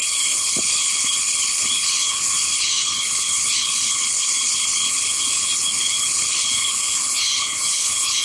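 A chorus of many insects shrilling steadily, high-pitched, with one thin high tone held through it.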